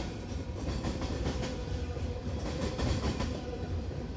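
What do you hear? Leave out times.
Freight train cars rolling past at close range.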